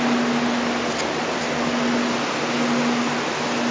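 Steady machine noise: an even hiss with a constant low hum.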